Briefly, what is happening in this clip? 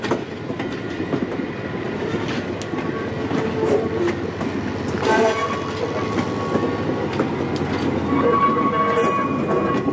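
Steam-hauled passenger excursion train rolling by, its wheels clicking steadily over the rail joints.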